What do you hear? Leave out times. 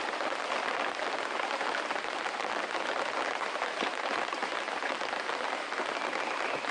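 Steady rain falling on foliage, a dense even patter of countless drops.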